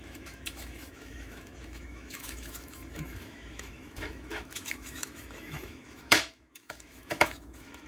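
Fluffy freezer frost crunching and crackling as a hand squeezes and presses it, with two sharper, louder crunches about 6.5 and 7.5 seconds in, over a steady low hum.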